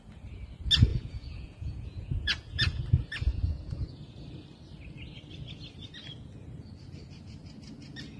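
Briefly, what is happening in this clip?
Wild songbirds chirping and calling faintly, with short scattered calls all through.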